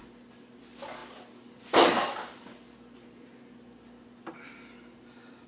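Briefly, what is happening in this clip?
Kitchen work at a large stockpot over a steady low hum.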